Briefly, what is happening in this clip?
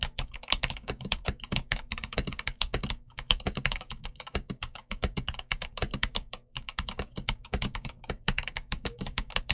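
Continuous typing on a Yunzii YZ75 Pro mechanical keyboard with Gateron G Pro Yellow linear switches and SA-profile PBT keycaps.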